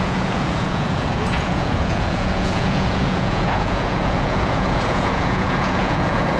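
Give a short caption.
Steady city street traffic noise: passing and idling motor vehicles with a continuous low engine rumble.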